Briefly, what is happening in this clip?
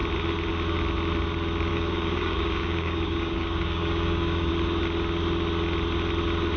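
Cessna 172M's four-cylinder Lycoming engine and propeller droning steadily in cruise flight, heard from inside the cockpit.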